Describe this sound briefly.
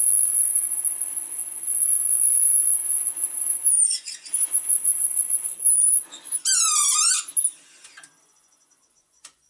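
Serdi 100 valve-guide machine drilling out an intake valve guide bore in a Mopar 318 cylinder head to take a new guide.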